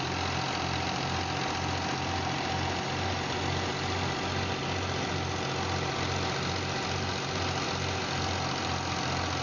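Diesel engine of a Fiat 480 tractor running steadily under load while it drives a wheat thresher. A low beat repeats about twice a second beneath the thresher's dense, even noise.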